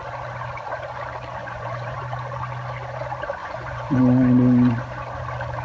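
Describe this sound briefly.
Small stream running over rocks below a little waterfall: a steady rush of water.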